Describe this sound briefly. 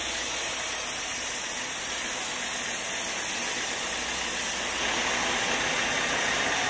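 Band sawmill running steadily, its blade cutting through a young teak beam.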